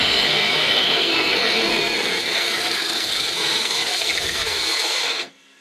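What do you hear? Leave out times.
Handheld electric concrete cut-off saw running steadily under load as it wet-cuts through old, thick basement floor concrete.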